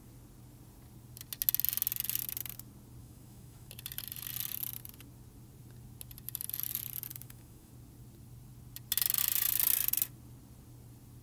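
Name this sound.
pen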